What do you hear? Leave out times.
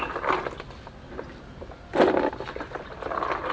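Hands swishing and rubbing something in water in a plastic basin.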